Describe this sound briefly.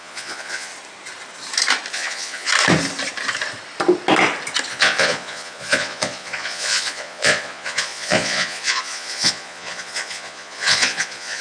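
Irregular clicks, taps and light knocks of small hard parts being handled, coming in uneven clusters with short pauses between them.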